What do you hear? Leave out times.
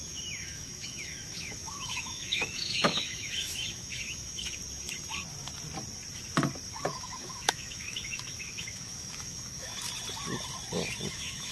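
Riverside insects droning steadily at a high pitch, with scattered bird chirps and a few sharp knocks and taps.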